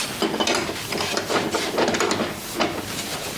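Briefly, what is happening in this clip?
Brass caps being threaded back onto the air handler's refrigerant service valves and snugged with an adjustable wrench.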